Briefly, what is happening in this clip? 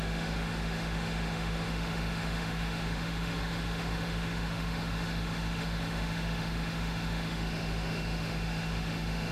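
Diesel engine of heavy paving equipment running steadily at a constant speed, with an even low throb.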